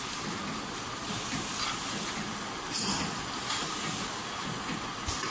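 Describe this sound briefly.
Multi-nozzle can filling machine running over its conveyor.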